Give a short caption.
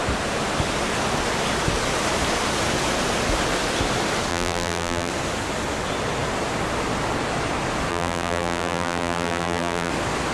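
Rushing river water.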